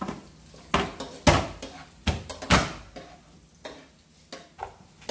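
Meat cleaver chopping blue swimming crabs (alimasag) in half on a plastic cutting board: a run of sharp, irregular chops and knocks, the loudest about one and a half and two and a half seconds in.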